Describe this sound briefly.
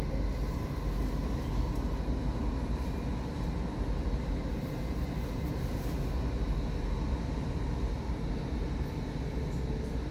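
Steady low rumble of a Thameslink electric train running at speed, heard from inside the carriage.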